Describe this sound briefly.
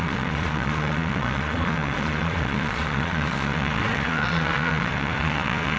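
Steady road and engine noise inside a moving car's cabin at highway speed, tyres running on the road.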